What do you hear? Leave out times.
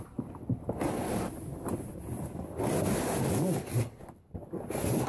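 Cardboard packaging rustling and scraping as a toy box is handled and its insert pulled out, with scattered light knocks.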